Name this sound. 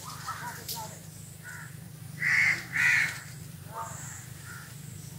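crow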